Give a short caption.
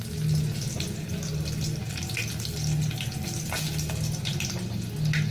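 Crushed garlic cloves sizzling in hot oil in a pot, with scattered sharp pops as the oil spits, over a steady low hum.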